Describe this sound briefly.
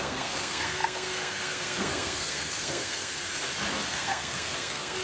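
Stir-fried noodles and bean sprouts sizzling steadily in a hot frying pan, with frequent clacks and scrapes as a spatula and chopsticks toss them against the pan.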